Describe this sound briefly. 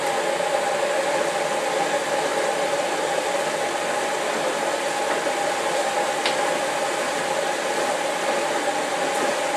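Samsung Ecobubble WF1804WPU front-loading washing machine running its prewash with a load of laundry in the turning drum: a steady hum with two held tones.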